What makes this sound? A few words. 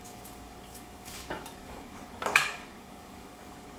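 cable tie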